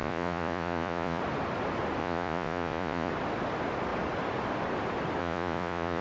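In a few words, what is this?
noise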